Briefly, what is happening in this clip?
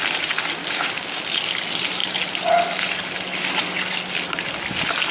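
Water from a garden hose spattering and trickling as a dog is rinsed, with scattered drips and splashes.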